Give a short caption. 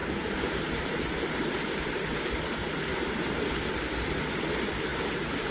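A small river flowing steadily over shallow riffles, with an even, unbroken rush of water.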